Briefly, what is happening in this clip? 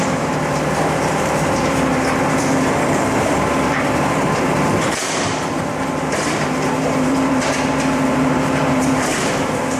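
Rotary-type rear-loading garbage truck running with its hydraulics engaged while a wheeled refuse bin is lifted and tipped into the hopper. A steady machine hum runs under repeated knocks, cracks and crunching of the bin and the refuse.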